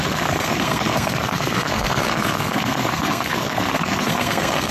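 A pot of instant ramen noodle soup boiling hard on a portable gas camping stove, with a steady, dense bubbling crackle.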